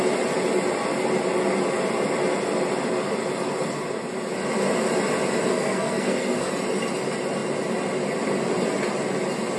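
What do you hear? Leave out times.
A steady, loud rushing noise with a few faint steady tones in it, standing in for storm wind.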